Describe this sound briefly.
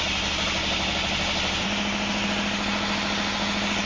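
Band sawmill running steadily, its blade cutting lengthwise through a wadang log.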